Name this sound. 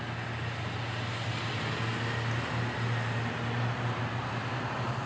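ambient noise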